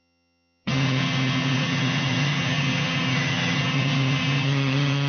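A steady machine hum, a low tone with a ladder of overtones whose pitch creeps up slightly, starting abruptly about half a second in.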